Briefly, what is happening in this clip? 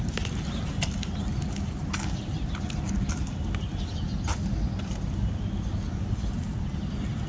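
Outdoor morning ambience.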